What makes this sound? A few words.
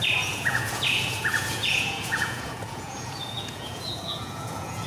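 bird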